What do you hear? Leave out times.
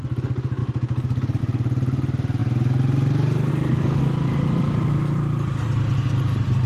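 Honda motorcycle engine running as it is ridden, its note rising and falling a few times with the throttle.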